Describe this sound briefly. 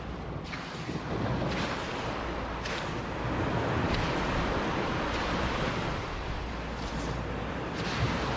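Surf washing onto a beach, with wind buffeting the microphone.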